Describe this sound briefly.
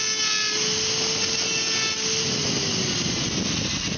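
Makita GD0600 die grinder running at a steady high pitch while its burr grinds along a crack in a cast aluminium starter motor end case, cutting the crack out to prepare it for TIG welding.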